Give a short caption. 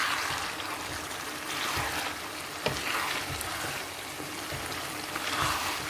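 Minced beef sauce sizzling in a pot as chopped chicken sausage is tipped in.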